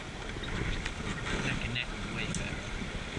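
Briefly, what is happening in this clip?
Wooden Scorpion sailing dinghy under way in light wind: water moving against the hull and wind on the microphone.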